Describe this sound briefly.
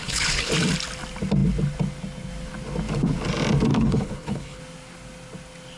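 Water splashing and sloshing beside a kayak as a hooked blue catfish thrashes at the surface, with knocks against the kayak's hull.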